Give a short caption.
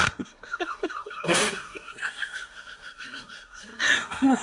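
A person laughing, in several short loud bursts.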